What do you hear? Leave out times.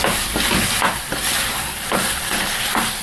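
Chicken pieces in thick masala frying with a steady sizzle in a nonstick wok while a wooden spatula stirs and turns them, making irregular scrapes and taps against the pan.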